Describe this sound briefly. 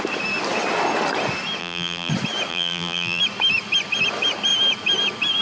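Ospreys calling from their nest: a long run of rapid, high whistled chirps, the territorial call given at someone near the nest.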